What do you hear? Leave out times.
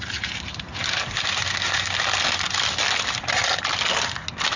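Paper taco wrapper and paper bag crinkling and rustling as they are handled and unwrapped.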